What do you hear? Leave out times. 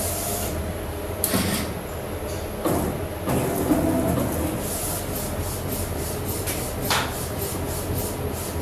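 Neixo A3 direct-to-garment flatbed printer at work.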